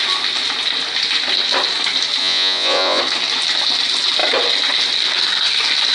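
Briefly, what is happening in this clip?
Small onions (shallots) with a dried red chilli and mustard seeds sizzling steadily in hot oil in a small tempering pan, with now and then a click or knock as a metal ladle stirs them against the pan.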